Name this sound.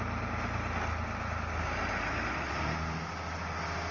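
tractor engine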